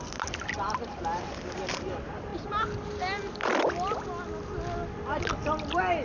Flughfeld Aspern swimmers and stones, Vienna
artificial lake at the new development site at the former Flughfeld Aspern